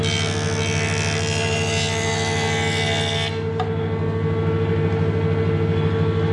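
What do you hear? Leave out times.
Woodworking jointer running steadily.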